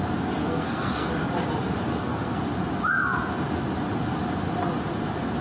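Steady rushing noise of storm wind and heavy seas heard from the bridge of a bulk carrier in a hurricane, with a brief falling tone about three seconds in.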